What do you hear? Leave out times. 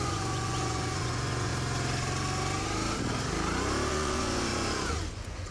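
Honda Transalp 650 V-twin motorcycle engine running under way, starting abruptly.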